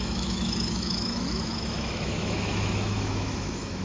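Street traffic passing close by: car and truck engines running, with one vehicle growing louder about three seconds in.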